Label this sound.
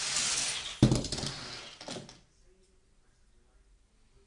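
toy car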